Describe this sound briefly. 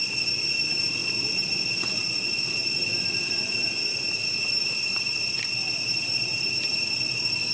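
Cicadas droning in one steady, high-pitched unbroken tone, with a faint low background rumble beneath.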